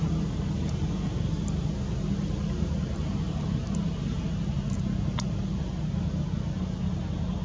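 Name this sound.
engine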